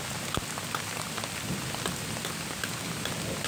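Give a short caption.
Rain falling.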